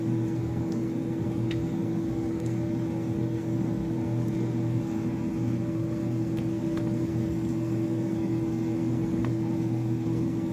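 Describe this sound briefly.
Breaded shrimp deep-frying in hot oil in a saucepan: a steady sizzle with scattered small pops. A constant mechanical hum from a kitchen appliance or fan runs underneath and is the loudest sound.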